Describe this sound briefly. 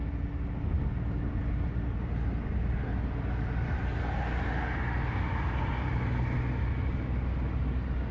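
Car cabin noise at highway speed: steady engine drone and tyre and road rumble.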